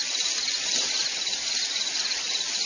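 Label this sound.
insect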